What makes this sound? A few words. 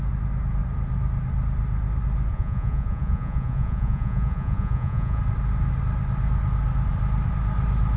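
freight train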